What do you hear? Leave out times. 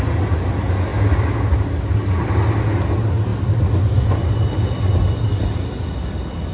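Hiroden Green Mover LEX low-floor tram passing close by on curved street track. Its running rumble swells to a peak mid-way and eases off.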